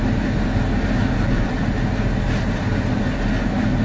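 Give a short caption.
Steady low rumble of background room noise, with no distinct events.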